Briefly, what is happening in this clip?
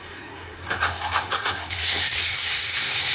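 Raw banana slices cut by a hand slicer dropping straight into hot oil in a kadhai: a few clicks.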